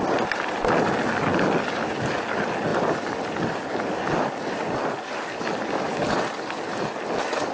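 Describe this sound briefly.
Mongoose Tyax mountain bike rolling over a sandy dirt forest track: steady tyre noise with the bike rattling and many sharp clicks and knocks over the bumps.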